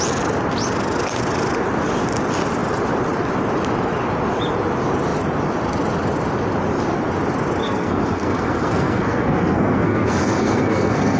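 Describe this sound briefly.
Steady outdoor background noise.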